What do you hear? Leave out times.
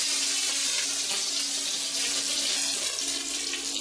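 Crab pieces frying in oil in a wok over low heat: a steady sizzling hiss as they are stirred.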